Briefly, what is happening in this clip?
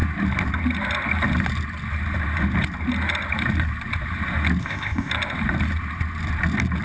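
Water rushing along the hull of a racing double scull under way, with wind rumbling on the boat-mounted camera's microphone.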